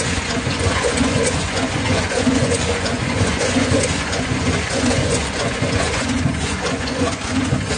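Vertical form-fill-seal bagging machine running its intermittent-motion cycle: a steady mechanical noise with a low pulse about once a second and scattered sharp clicks.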